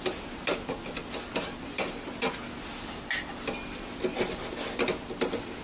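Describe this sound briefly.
Flat-blade screwdriver turning screws into the plastic back panel of a filmstrip viewer: irregular light clicks and ticks.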